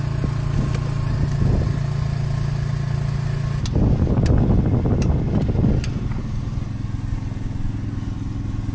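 An engine running steadily. For about two seconds near the middle, a louder rushing noise with a few sharp clicks.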